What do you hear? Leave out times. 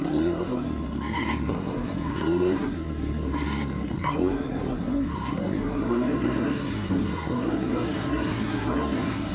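Dirt bike engine heard up close from onboard, revving up and falling off again and again as the rider works the throttle and gears. Sharp knocks and clatter from the bike over rough ground are mixed in.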